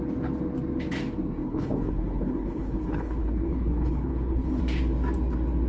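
Steady hum of a countertop air fryer running, with scattered soft taps and clicks as chopped celery pieces are picked up off a wooden cutting board and dropped into a bowl.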